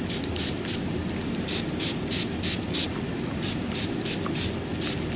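Fine-mist spray bottle of curl refresher misting hair: about fifteen short, quick sprays in three runs, the last and longest run coming several sprays a second. A steady low hum runs underneath.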